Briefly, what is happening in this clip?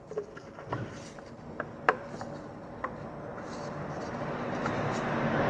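Gloved hands working on top of a car engine: scattered clicks, knocks and rubbing of rubber and plastic parts as spark plug wire boots are fitted.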